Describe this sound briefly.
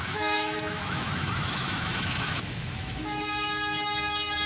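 Indonesian diesel locomotive horn sounding the semboyan 35 warning signal.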